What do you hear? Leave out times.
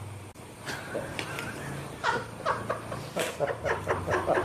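People laughing in repeated outbursts: runs of short, quick 'ha' pulses that come and go.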